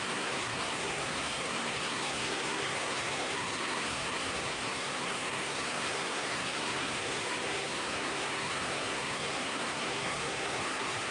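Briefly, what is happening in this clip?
Heavy rain falling steadily, a dense, even hiss with no letup.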